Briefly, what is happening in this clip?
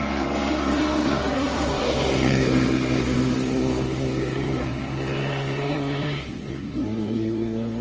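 Motorcycle engine running at riding speed.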